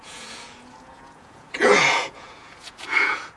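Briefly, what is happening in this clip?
A man breathing hard, about five heavy, uneven breaths.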